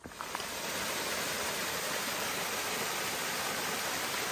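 Steady rushing of a river or stream, an even hiss that comes in within the first second and holds level.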